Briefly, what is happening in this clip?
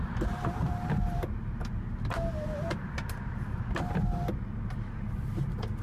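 2014 Lexus CT200h's power moonroof motor whining in a series of short runs as the glass opens and tilts, each run starting with a click of the overhead switch.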